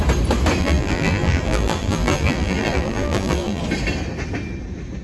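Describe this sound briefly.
Freight train of covered hopper cars rolling past: steady rumble of steel wheels on rail with sharp clicks as the wheels cross rail joints.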